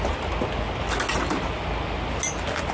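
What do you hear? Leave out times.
Light clinks and knocks of dishes and utensils being handled.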